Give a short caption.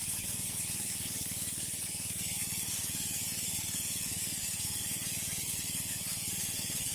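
Engine-driven water pump running steadily at constant speed, with a continuous hiss over its hum.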